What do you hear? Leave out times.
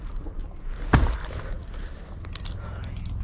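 Close handling noise of a tree climber's gear and body against the trunk, heard through a helmet microphone: scattered knocks, clicks and scrapes.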